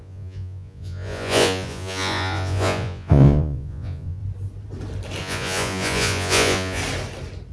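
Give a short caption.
Damp kraft paper wrapping rustling and crinkling in several long stretches as it is pulled open from around a plant in a cardboard box.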